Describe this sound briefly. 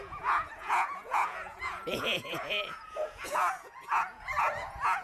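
A pack of harnessed huskies and malamutes barking, yipping and whining over one another without let-up: the eager clamour of sled dogs waiting to run.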